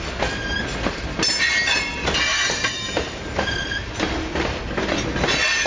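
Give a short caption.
Freight train cars rolling past close by, with a steady clatter of wheels over the rails and short high wheel squeals coming and going.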